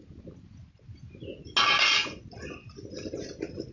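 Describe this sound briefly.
Steel ladle clinking and scraping against a steel kadai while stirring curry, a quick run of sharp clinks.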